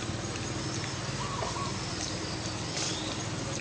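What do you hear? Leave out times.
Outdoor ambience.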